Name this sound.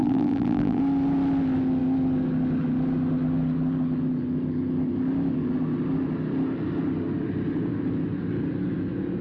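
hydroplane engine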